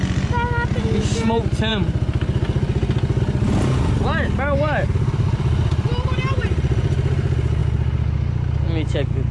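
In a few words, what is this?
UTV engine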